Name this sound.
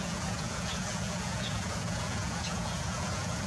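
ambient noise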